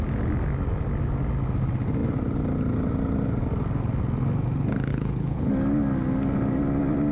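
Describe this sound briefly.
Enduro motorcycle engine under way off-road, its pitch climbing and dropping back several times as it accelerates and shifts gear, over a constant rushing noise.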